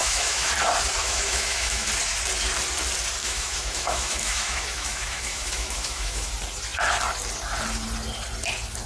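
Cubed kabocha squash frying in a stainless pan, with faint sizzling as a wooden spoon stirs it. A few spoon scrapes and knocks sound against the pan, the sharpest about six and a half seconds in.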